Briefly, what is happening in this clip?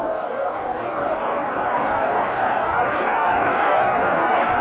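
Large stadium crowd cheering during a football play.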